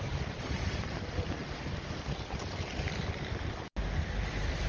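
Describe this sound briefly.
Heavy rain falling and water pouring off shop roofs onto a flooded street, with wind buffeting the microphone as a low rumble.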